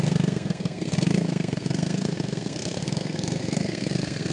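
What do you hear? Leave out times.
Small ATV (quad bike) engines running, a steady low drone that carries on without a break.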